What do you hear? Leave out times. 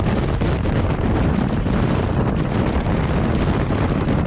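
Wind buffeting a GoPro Hero 7 Black's microphone while it rides on a Honda Forza 125 scooter at road speed: a loud, steady rush, heaviest in the low end, with no clear engine note standing out.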